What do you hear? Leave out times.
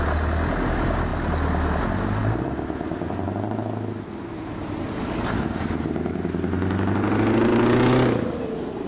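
Open-piped Scania 164 580 V8 truck engine accelerating hard past the listener.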